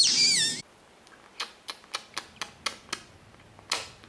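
Galah cockatoo giving a short whistled call that glides down in pitch, in the first second. It is followed by a run of faint clicks, about four a second, with a sharper click near the end.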